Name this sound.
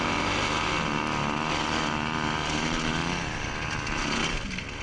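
dirt bike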